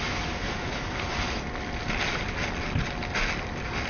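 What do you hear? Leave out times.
Plastic bags crinkling and rustling in bursts as they are bunched up and gathered off a table, over a steady hum.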